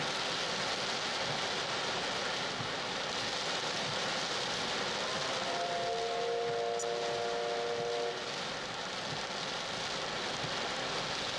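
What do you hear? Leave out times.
Heavy rain pouring steadily.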